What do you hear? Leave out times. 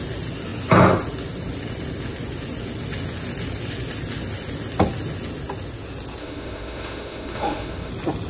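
Beaten eggs and vegetables frying in a nonstick pan: a steady, quiet sizzle while a wooden spatula stirs and scrambles them.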